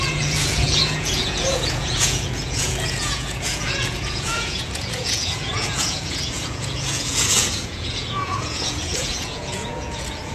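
Outdoor ambience of birds chirping over a steady low hum, with scattered faint clicks.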